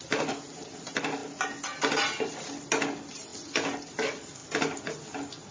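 Steel spoon stirring and scraping in a non-stick frying pan in irregular strokes, over a steady sizzle of hot oil as powdered spices fry in the tempering.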